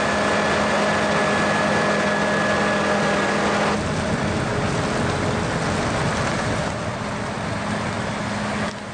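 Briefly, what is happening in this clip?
Claas Lexion 8800 combine harvester at work cutting and threshing wheat.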